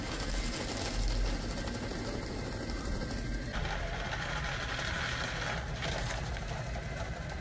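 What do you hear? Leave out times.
Deli electric paper shredder shredding paper.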